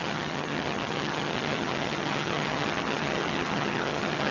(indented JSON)
{
  "title": "Berriedale Ave, Hove, UK - Portslade beach",
  "date": "2020-01-08 14:05:00",
  "description": "Foggy, rainy afternoon in January with friends at the seafront.",
  "latitude": "50.83",
  "longitude": "-0.19",
  "timezone": "Europe/London"
}